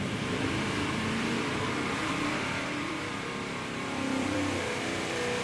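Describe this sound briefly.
Carbureted 582-cubic-inch big-block Chevy V8 airboat engine running loud on an engine dyno.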